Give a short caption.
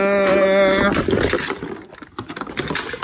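Hands handling toy packaging.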